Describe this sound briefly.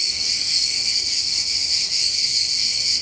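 Cicadas keeping up a steady, unbroken high-pitched chorus.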